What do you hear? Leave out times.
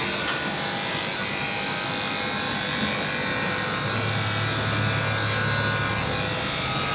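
Electric dog grooming clippers running steadily as they shave down a Shih Tzu's coat.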